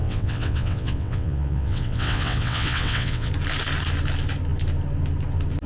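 Plastic wrapping being crinkled and handled: scattered crackles, with two denser rustles around the middle, over a steady low hum.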